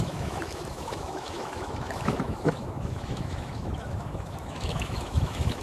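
Wind buffeting the microphone over water lapping against the hull of a small sailing canoe, with a few small knocks about two and a half seconds in and near the end.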